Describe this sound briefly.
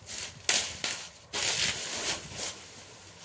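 Sheets of paper rustling and crinkling as they are handled and folded by hand, in irregular bursts with a few sharper crackles.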